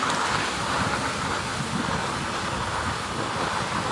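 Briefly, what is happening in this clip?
Steady rushing noise of wind on the microphone together with skis sliding over packed snow while being towed up a button drag lift.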